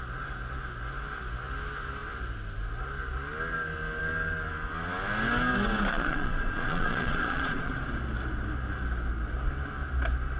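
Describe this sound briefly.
Ski-Doo Renegade snowmobile's 600 E-TEC two-stroke twin engine running under way.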